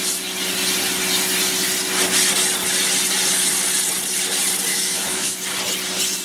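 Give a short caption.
Dedra 1900 W electric pressure washer running: its motor and pump hum steadily while the high-pressure water jet hisses and spatters against the metal bowl and lid of a grimy kettle grill.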